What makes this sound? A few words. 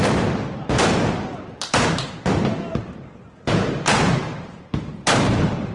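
black-powder gun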